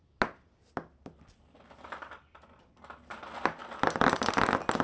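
Plastic ping pong balls striking a tabletop: a few single sharp ticks, then from about four seconds in a dense, growing clatter as many balls rain down and bounce.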